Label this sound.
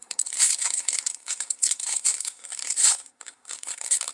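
card pack wrapper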